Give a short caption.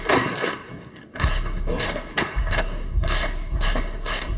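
Hand ratchet on an extension backing out an under-tray bolt: runs of quick pawl clicks, stroke after stroke.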